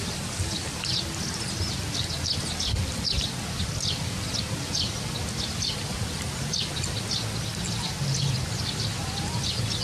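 A baby chick peeping over and over, short high cheeps a few times a second, with a low rumble underneath.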